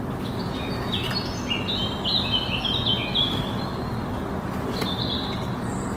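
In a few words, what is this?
bird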